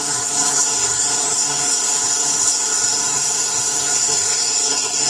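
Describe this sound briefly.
Robot-held MIG welding torch with its arc burning steadily: a loud, even high-pitched hiss with a steady hum under it as the bead is laid.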